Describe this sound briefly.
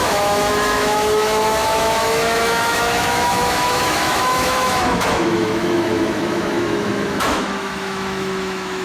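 McLaren 675LT's twin-turbo V8, breathing through a Secret Weapon exhaust, revving under load on a dynamometer. The pitch climbs in several steps with short drops between them.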